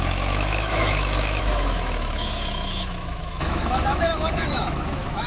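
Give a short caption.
Swaraj 744 FE tractor's three-cylinder diesel engine running steadily as the tractor drives over rough ground, rising and falling a little in loudness.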